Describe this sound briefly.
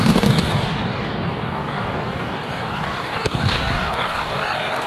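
Aerial fireworks going off.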